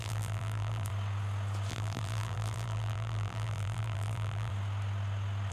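A low steady hum, with a few faint clicks and a short run of faint high ticks near the end.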